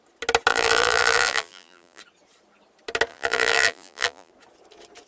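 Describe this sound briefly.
Hammer driving nails through a plywood door skin into a light wooden frame.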